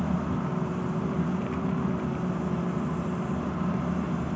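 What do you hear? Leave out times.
Tata Hitachi crawler excavator's diesel engine running steadily while the machine swings and works its boom and bucket.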